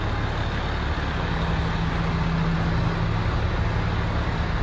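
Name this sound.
truck engine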